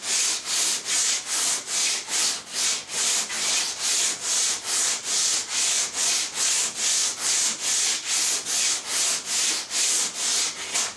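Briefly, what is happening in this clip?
Wooden hand sanding block with sandpaper rubbed back and forth along a wooden board.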